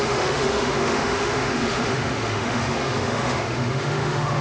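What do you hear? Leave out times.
A pack of hobby stock race cars running around a dirt oval, their engines loud and steady.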